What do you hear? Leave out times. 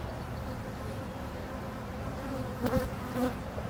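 Honey bees buzzing in large numbers around an opened hive, a steady hum from agitated, upset bees. Individual bees buzz close past the microphone a few times, their pitch wavering, and there are a few light knocks.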